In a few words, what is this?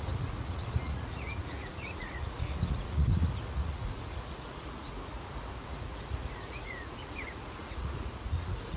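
birds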